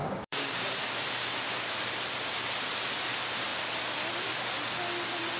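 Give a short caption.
A carousel running with a low mechanical rumble and clatter.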